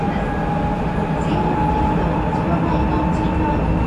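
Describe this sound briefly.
Sapporo Municipal Subway Tozai Line 8000-series rubber-tyred metro train running between stations, heard from inside the car. A steady rumble carries a steady whine that rises slightly in pitch.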